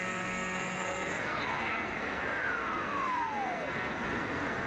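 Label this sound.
RC plane motor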